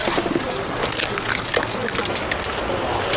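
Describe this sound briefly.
Knife cutting and scraping through an eel on a wooden cutting board: irregular clicks, taps and scrapes.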